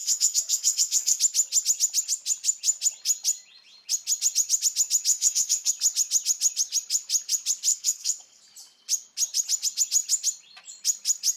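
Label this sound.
sunbird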